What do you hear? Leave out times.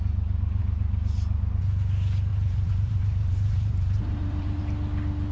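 Narrowboat engine running.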